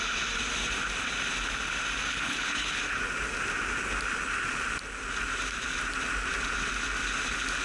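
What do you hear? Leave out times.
Sport motorcycle engine pulling hard at speed, its pitch climbing through the revs, with heavy wind rush over the microphone.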